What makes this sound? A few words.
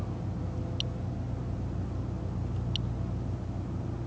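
Geiger counter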